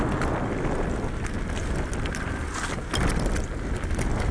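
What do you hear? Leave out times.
Mountain bike ridden over a rough dirt singletrack, heard from a camera mounted on the bike: a continuous rumble of tyres on the trail with frequent sharp knocks and rattles of the bike over bumps.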